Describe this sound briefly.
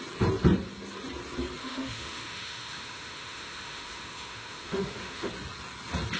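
Knocks and clatters of items being moved about in kitchen cabinets, over a steady hiss.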